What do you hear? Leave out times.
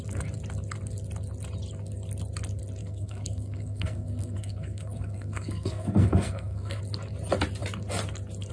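Two kittens lapping milk from a shallow dish.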